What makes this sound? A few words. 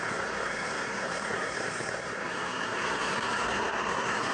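camping stove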